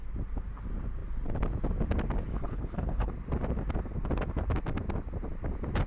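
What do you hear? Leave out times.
A car's engine and road rumble heard from inside the cabin.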